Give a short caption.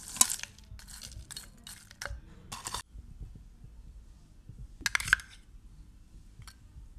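Kitchenware clinking: a ceramic plate and a steel spoon knocking against an earthenware bowl as dry broken puris are tipped in and chutney is spooned over, in a handful of separate clinks and rattles.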